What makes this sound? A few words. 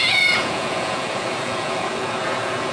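cat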